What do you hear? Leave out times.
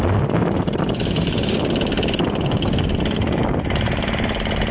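A boat's engine running steadily, with a constant hum under the noise of the boat moving through the water.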